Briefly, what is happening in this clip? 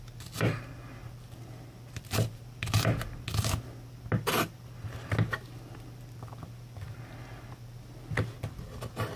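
Böker Outdoor Cuisine III santoku knife chopping red onion, the blade knocking on an end-grain wooden cutting board.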